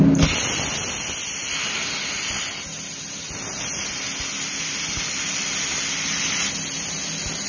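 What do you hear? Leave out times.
Air plasma cutter on a CNC table cutting steel plate: after a low hum.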